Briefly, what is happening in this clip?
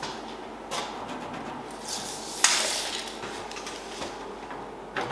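Scattered clicks, knocks and scrapes of wood and hand tools being handled on a workbench.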